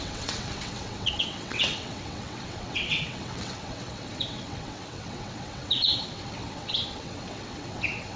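Ducklings peeping: about a dozen short, high peeps come one or two at a time at uneven gaps, the loudest a quick pair just past the middle.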